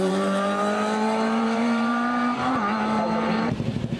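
Lada 2101 rally car's four-cylinder engine accelerating hard, its note climbing steadily in pitch, with a short break in the note near three seconds in. Just before the end the sound switches abruptly to a lower, pulsing engine note.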